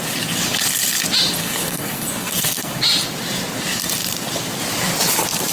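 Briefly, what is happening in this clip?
Galapagos giant tortoise biting and tearing leafy greens held out to it: a few faint, short crunches and leaf rustles with quiet gaps between.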